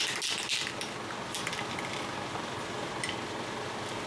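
Steady rushing noise of a shop fan blowing, with a few brief rustling bursts in the first second and a couple of faint ticks later.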